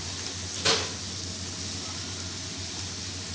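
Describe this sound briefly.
Potato fries deep-frying in a wok of hot oil, a steady sizzle, the batch nearly done.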